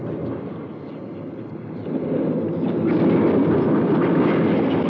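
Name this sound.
noise music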